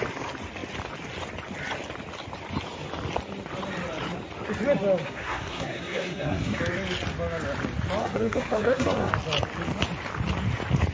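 Men's voices talking in the background over footsteps on a gravel track as a group walks along.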